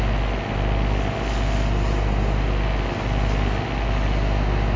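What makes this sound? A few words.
hum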